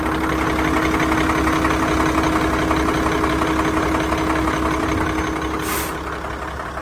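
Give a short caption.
International DuraStar 4300 diesel engine idling steadily with a rapid diesel clatter.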